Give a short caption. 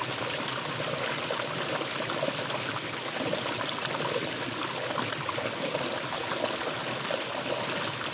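Small river cascade pouring over boulders into a pool: a steady, unbroken rush of water.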